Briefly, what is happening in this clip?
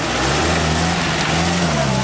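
UAZ-469 four-by-four engine revving up and down repeatedly as it pulls up a muddy slope and drives past, the pitch rising and falling several times.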